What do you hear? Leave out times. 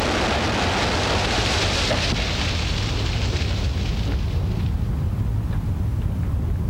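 Dynamite blast in a limestone quarry.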